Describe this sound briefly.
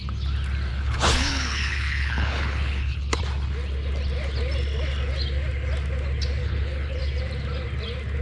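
Outdoor pond ambience with birds chirping over a low steady rumble, and a light repeated clicking from a fishing reel being cranked during a lure retrieve.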